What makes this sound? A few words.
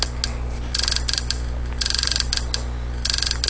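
clicking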